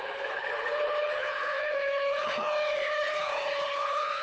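A civil defence siren wound up to a steady howl. About two seconds in, a wailing emergency-vehicle siren joins, its pitch sweeping down and then up.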